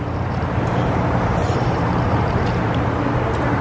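A steady low hum with faint, even noise behind it.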